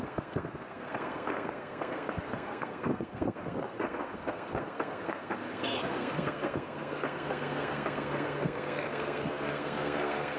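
Aerial fireworks going off in rapid, dense bangs and crackles. About halfway through, a steady low engine-like drone joins and continues under the thinning bangs.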